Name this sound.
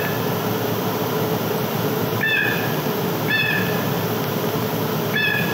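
animal call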